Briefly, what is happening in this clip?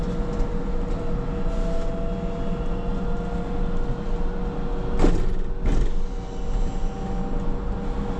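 Škoda 27Tr trolleybus under way. Its electric traction drive gives a whine whose pitch rises and falls with speed, over a steady hum and low rumble, with a few sharp knocks along the way.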